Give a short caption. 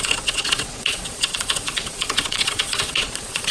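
Typing on a computer keyboard.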